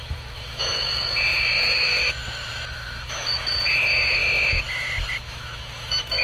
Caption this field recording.
Shortwave reception. Recorded Nov 2001 Wendover, UT in the CLUI residency support unit during my first of many trips to this terminal landscape, on the fringe of the edge of the known world.